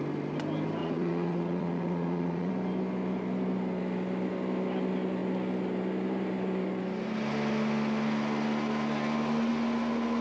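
Boat motor running at speed, its pitch stepping up about half a second in and again about six and a half seconds in. The crew say it is going as fast as it can and has sucked up leaves.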